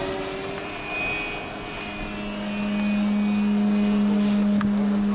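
Phoenix Models Volcano electric RC model airplane flying overhead: its Plettenberg Predator motor and 24x12 propeller hum at a steady pitch, growing louder from about one and a half seconds in. A single sharp click sounds near the end.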